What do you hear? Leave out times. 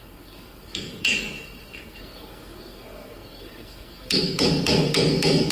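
Hand hammer striking the steel rod-end eye of a loader bucket's roll-out cylinder.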